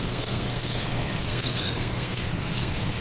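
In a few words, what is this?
insect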